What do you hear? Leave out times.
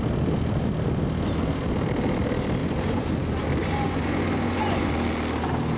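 Norman 20 motor cruiser's engine running steadily under way, with a constant rushing noise over its low note.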